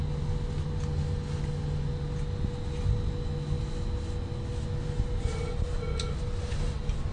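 Ship's engines and machinery giving a steady low rumble with a constant hum, heard from inside the wheelhouse.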